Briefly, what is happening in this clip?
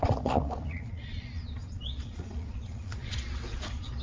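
Birds chirping faintly over a steady low hum.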